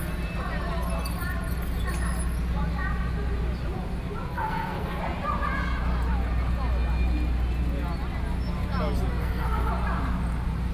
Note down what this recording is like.
Selling ice cream, Sony PCM D50 + Soundman OKM II